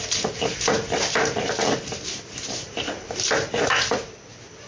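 A knife chopping garlic cloves on a board: quick, uneven knocks of the blade, several a second, that die down near the end.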